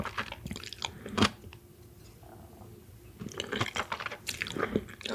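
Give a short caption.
Close-miked chewing and crunching of food, a steady run of small crackles and clicks.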